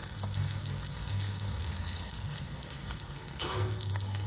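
Batter fritter deep-frying in oil in a wok, sizzling steadily while a metal spatula scrapes and knocks against the wok to turn it. There is one sharper knock about three and a half seconds in.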